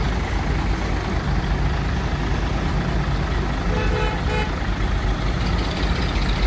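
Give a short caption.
Hino FG8J dump truck's diesel engine running steadily while the tipper body is brought down.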